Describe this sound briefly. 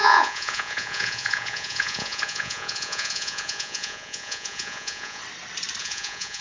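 Battery-powered toy train running along plastic track: its small motor and gears whir steadily.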